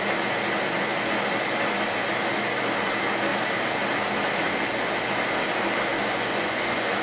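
ProtoTrak TRM CNC bed mill's spindle head running steadily at speed, an even mechanical hum with a faint whine.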